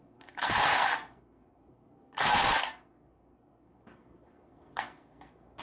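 Marbles rattling inside a clear plastic cup as it is shaken, in two short bursts of rapid clattering, followed by a few light clicks.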